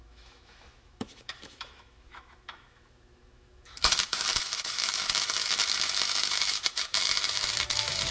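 MIG welder arc crackling steadily as a bead is laid on a homemade steel turbo exhaust manifold, starting suddenly about three and a half seconds in after a few faint handling clicks.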